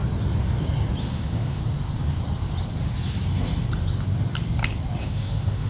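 A bird chirping in short calls, repeating roughly once a second, over a steady low rumble, with a couple of sharp clicks about four seconds in.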